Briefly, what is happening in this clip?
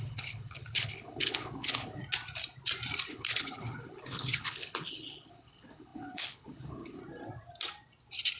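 Soil being dug and scraped away around an ube (purple yam) tuber with a hand tool: irregular short scraping strokes.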